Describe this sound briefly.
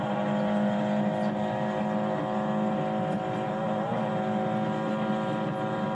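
Formula 4 race car engine running hard at high revs.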